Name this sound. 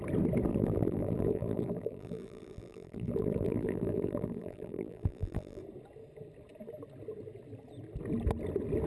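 water splashing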